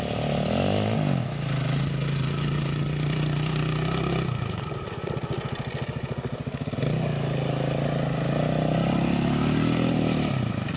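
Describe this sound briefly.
Triton 450 SuperMoto quad's engine revving up and down again and again as it is throttled on and off through dirt turns.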